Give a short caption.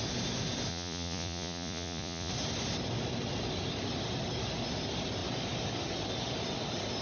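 JR Freight EF510 electric locomotive moving slowly past at close range: a steady rumble with the whir of its cooling blowers.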